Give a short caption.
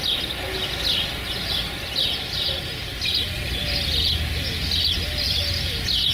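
Birds chirping outdoors.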